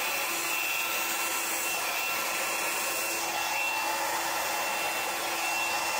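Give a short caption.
Handheld blow dryer running steadily: a rush of air with a thin, steady high whine from its motor, as it blows poured acrylic paint across a canvas.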